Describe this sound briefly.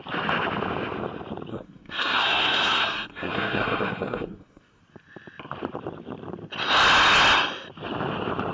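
A surface-supplied diver breathing on a demand regulator, heard over the diving radio.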